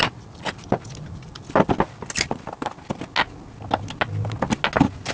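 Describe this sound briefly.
Small hardware of an aluminium guitar-pedal enclosure being taken apart by hand: screws, knobs, jack nuts and washers clicking, scraping and jangling against the metal case and the work surface. The sounds come as many short, separate clicks and rustles.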